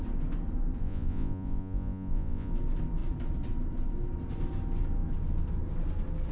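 Cabin noise inside a Scania Citywide BEV battery-electric city bus on the move: a steady low rumble of tyres and road with a thin steady whine from the electric drive and frequent light rattles.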